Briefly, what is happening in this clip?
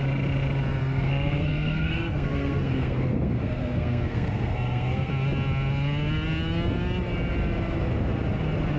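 Race car engines running laps of a short oval track. One engine is loudest over the others, its pitch repeatedly dropping as it lifts off for the turns and climbing again as it accelerates down the straights.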